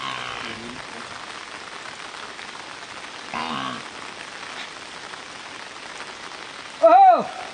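Steady rain falling, a continuous hiss of drops. Brief voice sounds come just after the start and again about three and a half seconds in. About a second before the end, a loud short call rises and falls in pitch.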